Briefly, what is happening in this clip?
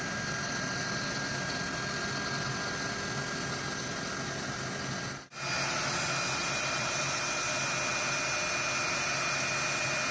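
CNC router spindle running steadily with a straight bit milling a pocket into a wood block, the whine of the spindle over the hiss of the cut.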